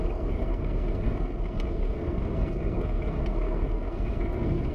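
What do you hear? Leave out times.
Steady wind noise buffeting a bike-mounted camera's microphone, over the rumble of bicycle tyres rolling on a tarmac road while riding at speed.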